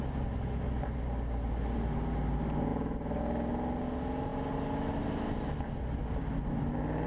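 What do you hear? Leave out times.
Car engine accelerating through several gears.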